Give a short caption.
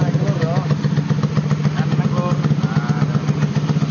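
Modified Yamaha NMax scooter's single-cylinder engine idling steadily through an aftermarket brong (open) exhaust, with a fast, even putter that does not rise or fall.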